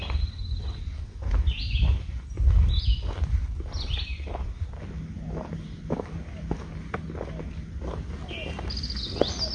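Footsteps on a dirt forest trail at a steady walking pace, with a songbird singing several short chirping phrases in the background.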